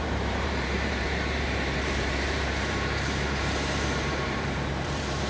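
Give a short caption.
AnsaldoBreda V250 (Fyra) high-speed electric train moving slowly along the platform: a steady low hum under a hiss that swells and fades a few times.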